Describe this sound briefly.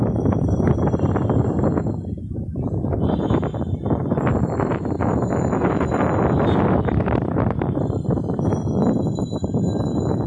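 Wind buffeting the microphone in uneven gusts, a rough rumbling that dips and swells several times.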